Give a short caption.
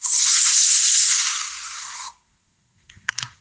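Air freshener spray hissing out in five bursts: three short sprays.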